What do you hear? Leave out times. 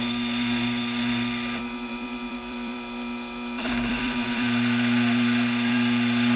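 Taig mini lathe running with a steady motor hum while its tool cuts 304 stainless steel.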